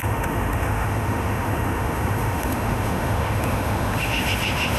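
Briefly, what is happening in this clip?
A beaver chewing grass at close range.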